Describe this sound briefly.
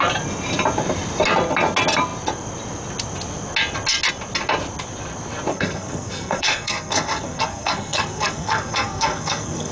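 Metal clinks and taps as a brake caliper bracket is handled against the disc rotor and its mounting bolts are fitted. The clicks come scattered and irregular.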